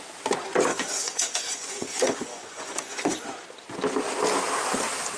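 Scattered light clicks and knocks of plastic as a plastic hide and a snake tub are handled in a rack, one sharper knock about a second in, then a softer rustling slide near the end.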